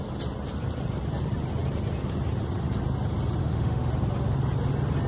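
A steady low engine rumble, slowly growing a little louder.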